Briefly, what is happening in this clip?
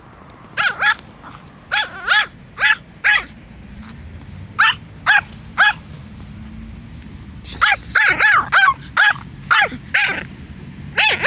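Yorkshire terrier barking at an apple in the grass: many short, sharp, high-pitched barks in quick runs with brief pauses between them.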